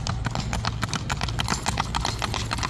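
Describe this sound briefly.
Horse's hooves on asphalt road, ridden in a smooth gait: a rapid, even clip-clop of hoofbeats.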